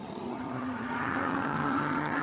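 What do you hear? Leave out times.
Rally car engines at full throttle.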